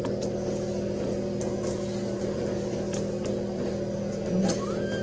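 A steady low machine hum with several even tones, with a few faint clicks and a short rising squeak about four and a half seconds in.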